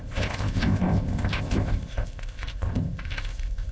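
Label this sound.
leaves and branches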